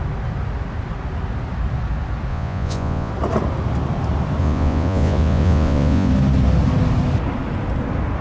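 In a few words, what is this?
ambient rumble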